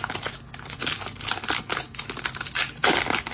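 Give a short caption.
Thin plastic wrapper of a baseball trading-card pack being torn open and crinkled by hand, with irregular crackles.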